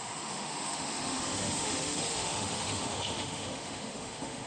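Mercedes-Benz Sprinter van's engine idling at the roadside: a steady running sound that grows louder for a couple of seconds and then eases off. A few light clicks come about three seconds in.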